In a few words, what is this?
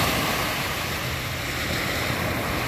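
ocean waves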